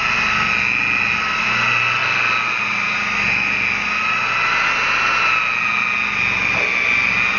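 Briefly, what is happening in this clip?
Electric rotary polisher with a wool buffing pad running at a higher speed, a steady high motor whine as it buffs compound into oxidized fiberglass.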